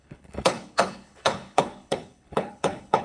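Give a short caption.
Hammer blows knocking a wooden 4x4 block out from between a front lower control arm and the frame.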